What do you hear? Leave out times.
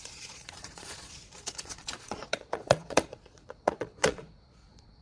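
A deck of cards being shuffled and handled: a rustle of cards sliding together.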